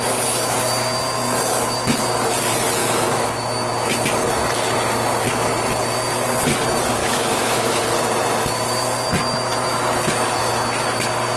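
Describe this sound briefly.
Bissell vacuum running steadily through its hose and crevice tool, with a low hum and a thin high whine, while coins are sucked up the hose in irregular sharp clacks and rattles.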